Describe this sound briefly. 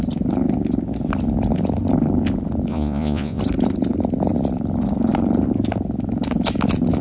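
Kittens purring steadily, close up, with a scatter of small clicks over the purr.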